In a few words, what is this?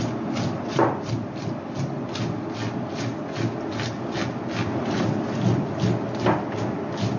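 fish scaler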